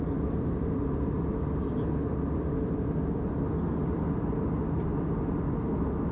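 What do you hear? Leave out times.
Steady cabin drone of an Airbus A320-216 in cruise, airflow and engine noise heard from a window seat over the wing.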